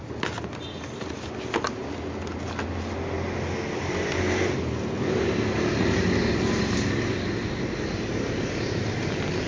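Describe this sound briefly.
Hands handling a clipper's packaging: sharp clicks and knocks from the cardboard box and its plastic inner tray, and rustling of the paper manual being unfolded.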